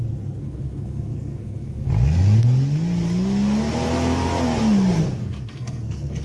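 Off-road SUV engine idling low, then revved hard for about three seconds under load on a steep rock climb, its pitch rising and then falling, with a rush of noise over it. It then drops back to a low rumble.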